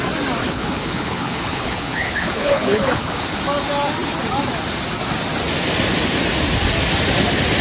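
Waterfall pouring onto rock and a shallow pool: a loud, steady rush of falling water, a little louder near the end.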